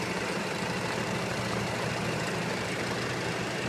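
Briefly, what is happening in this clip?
Cessna 182 JT-A's four-cylinder turbocharged Jet-A diesel engine running steadily on the ground just after start-up, heard from inside the cabin.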